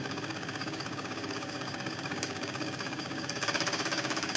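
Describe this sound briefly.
Film projector running with a steady mechanical clatter from its motor and film transport.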